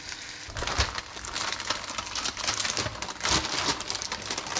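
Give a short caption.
Slices of turkey ham sizzling in hot oil in a nonstick frying pan. The sizzle runs steadily.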